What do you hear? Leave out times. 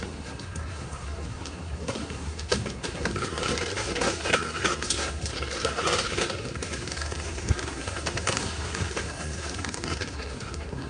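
Bicycle being ridden: a steady low rumble of tyres rolling on the path.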